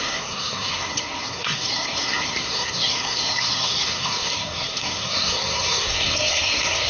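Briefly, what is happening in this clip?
Diesel pouring steadily from a plastic jerrycan through a funnel into a combine harvester's fuel tank.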